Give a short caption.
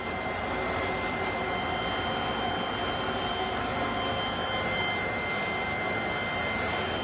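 Regenerative blower switched on.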